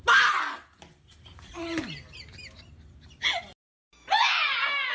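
People screaming after being startled: a couple of short loud yells and a falling cry, then about halfway through a long, high scream held steady for several seconds.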